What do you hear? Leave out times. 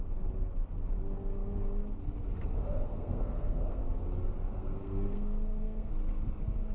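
Toyota GR86's flat-four engine revving up and down again and again as the car is driven hard through an autocross course.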